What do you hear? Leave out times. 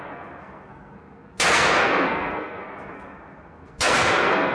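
Beretta 92FS 9 mm pistol fired slowly in single action.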